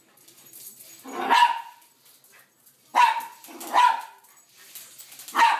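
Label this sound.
dog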